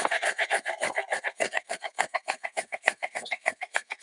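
Rapid back-and-forth scribbling strokes on a hand-held sheet of paper as it is coloured in, a scratchy rasp at about eight or nine strokes a second.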